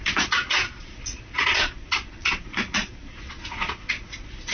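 A string of irregular plastic and metal clicks and taps from a white electric hand mixer being handled and its metal beaters fitted and knocked into place; the motor is not running.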